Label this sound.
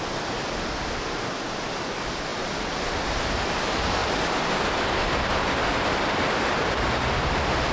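ambient noise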